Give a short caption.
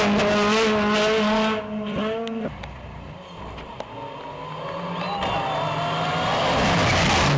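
Rally cars at full throttle on a special stage, engines revving up and dropping back through gear changes as each approaches and passes close by. Several passes build to loud peaks, with the sound cutting off abruptly between some of them.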